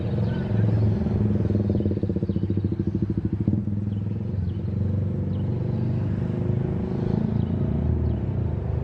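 CC 203 diesel-electric locomotive running as it rolls slowly into the station, a steady low engine note with a fast, even pulsing between about one and a half and three and a half seconds in.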